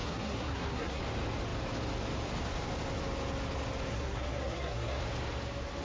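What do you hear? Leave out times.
New Holland combine harvesting soybeans, its engine and threshing machinery running steadily.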